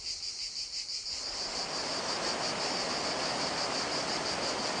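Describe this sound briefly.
Insects chirping in a steady, fast-pulsing high trill.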